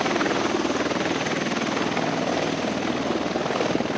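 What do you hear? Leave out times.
V-22 Osprey tiltrotor running: a steady rush of proprotor and turbine engine noise, with a thin high whine above it.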